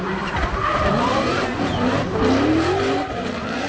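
Two drift cars in a tandem run, their engines revving up and down repeatedly on the throttle while the tyres squeal as they slide sideways.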